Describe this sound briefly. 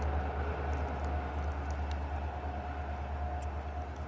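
EMD diesel locomotives rumbling low and steadily as the train moves away, the sound fading all through. A few faint ticks sound over the rumble.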